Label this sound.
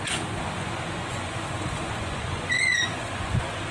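hand juicer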